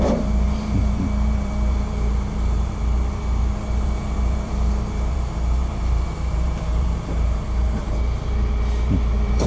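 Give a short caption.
A vehicle engine idling with a steady low pulsing hum.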